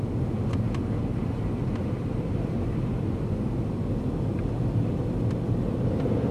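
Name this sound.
vehicle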